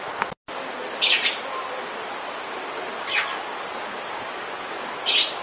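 Small songbird's short, faint chirping calls: a quick double chirp, then two single chirps about two seconds apart, over a steady faint hiss.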